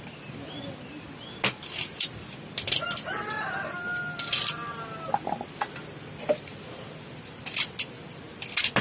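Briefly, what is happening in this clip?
Scattered sharp clicks and knocks at irregular intervals.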